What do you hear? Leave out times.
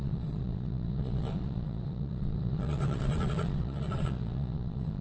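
Graphite pencil scratching on paper in groups of quick sketching strokes.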